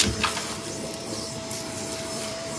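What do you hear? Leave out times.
Vacuum cleaner running with a steady motor whine over carpet and along a baseboard.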